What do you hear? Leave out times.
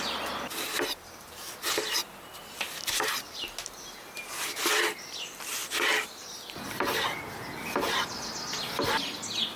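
A knife chopping on a wooden cutting board.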